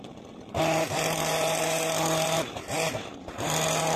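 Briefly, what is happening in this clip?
Hedge trimmer running at full speed while cutting across the top of a hedge.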